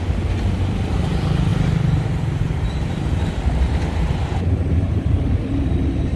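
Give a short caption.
Road traffic on a town street: cars going by with a steady low rumble.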